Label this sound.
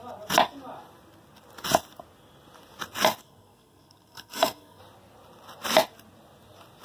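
knife chopping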